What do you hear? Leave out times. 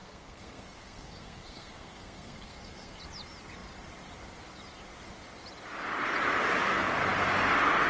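Jet engine noise of a Boeing 767-300ER airliner flying at a distance.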